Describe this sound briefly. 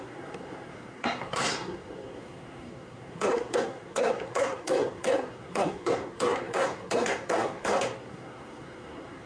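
Metal stock pot struck from inside by a toddler's utensil: ringing metallic clanks.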